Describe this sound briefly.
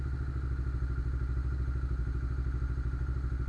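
Suzuki GS500's air-cooled parallel-twin engine idling steadily.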